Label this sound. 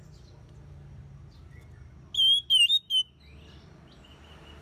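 thrush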